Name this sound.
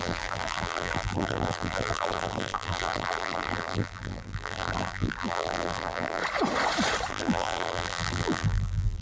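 water splash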